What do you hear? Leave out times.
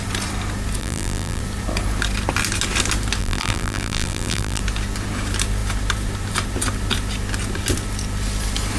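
Small plastic clicks and rustling from hands handling a reversing-camera LCD monitor's opened plastic housing and foam padding during disassembly.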